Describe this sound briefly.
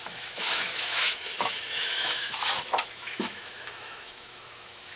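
Scattered small clicks, scrapes and wet handling noises as a freshly thrown clay cup is lifted off the potter's wheel head and set aside.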